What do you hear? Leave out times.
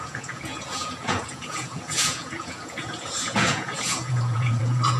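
Drinking water from a glass: faint liquid sounds and a few sharp clicks of the glass.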